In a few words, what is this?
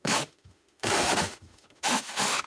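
shovel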